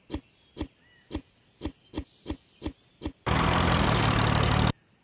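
Sharp clicks and taps, roughly two a second, as a small metal scoop digs sand in a toy trailer's wooden bed. About three and a half seconds in, a loud burst of noise with a low hum follows for about a second and a half.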